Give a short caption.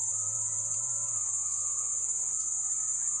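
A steady, high-pitched insect chorus that does not change.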